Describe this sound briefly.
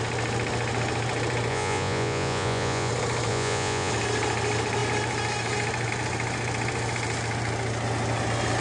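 Engine-driven paddy thresher running steadily: a small engine drives the threshing drum as bundles of rice stalks are fed in and the grain is stripped off, with a constant low hum.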